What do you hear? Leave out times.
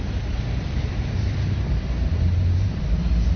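Street traffic.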